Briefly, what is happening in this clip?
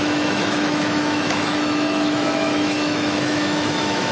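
Edge-sanding line running: steady machine noise from the sanding units and dust extraction, with a steady low hum throughout.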